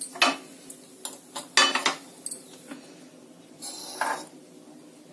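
A few sharp clicks and knocks of a frying pan and utensils being handled and set down on a gas stove's metal pan support, with a short scrape about three and a half seconds in.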